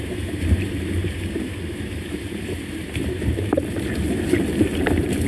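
Steady low rumble of a mountain bike being ridden along a muddy single-track trail, mostly wind buffeting the bike-mounted camera's microphone, with a couple of sharp knocks from the bike about halfway through and again a second later.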